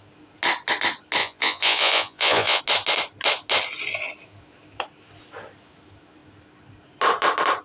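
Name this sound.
plastic toys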